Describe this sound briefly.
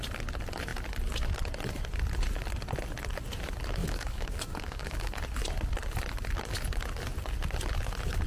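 Rain falling: a dense, irregular patter of sharp drop ticks, over a steady low rumble.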